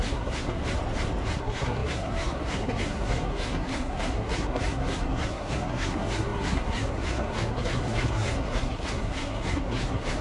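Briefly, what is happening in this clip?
W class steam locomotive running along the line, its exhaust beating in a quick, even rhythm over the steady rumble of wheels on rail.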